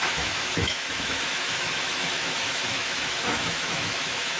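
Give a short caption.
Steaks sizzling on an electric indoor grill: a steady hiss broken by a few sharp crackles of spitting fat.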